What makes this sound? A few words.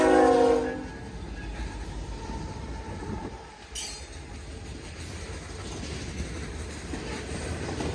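freight train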